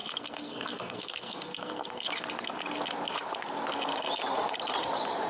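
Footsteps of a person walking on a tarmac road, a steady run of short scuffing clicks.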